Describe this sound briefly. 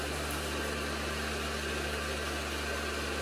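Electric pressure washer running, its pump motor humming steadily under the hiss of a water jet from a homemade garden-hose lance with a 1 mm nozzle hole.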